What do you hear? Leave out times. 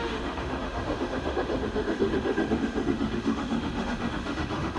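Large-scale (F-scale) model steam locomotive running on garden track.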